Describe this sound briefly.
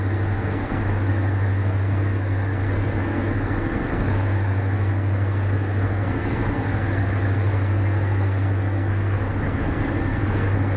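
Diamond DA42 Twin Star's two propeller engines running steadily in flight, heard from inside the cockpit as a loud, constant low drone.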